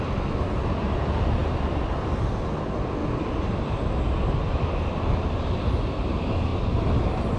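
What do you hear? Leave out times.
Steady rush of wind on the microphone from riding an electric scooter, over the noise of city street traffic.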